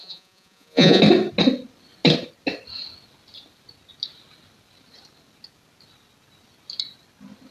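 A person coughing: one long cough about half a second in and two short ones soon after, followed by small clicks and taps of hands and food on glass plates.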